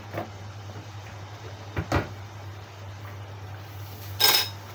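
A steady low hum with kitchen knocks over it: two light clicks at the start, a heavy thump about two seconds in, and a short clatter near the end.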